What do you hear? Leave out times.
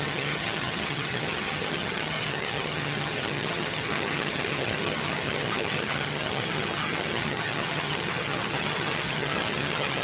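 Waterfall.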